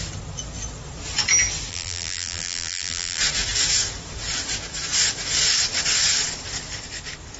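Cloth rag rustling and rubbing against a metal clutch inner drum as it is handled and wiped, in a few faint scrubbing bursts, with a light click about one and a half seconds in over a low steady hum.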